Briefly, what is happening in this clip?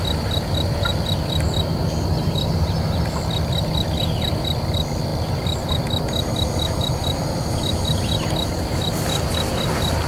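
Insects chirping steadily in a quick, even pulse over a low rumble of wind and movement on the microphone, with a wild turkey gobbling.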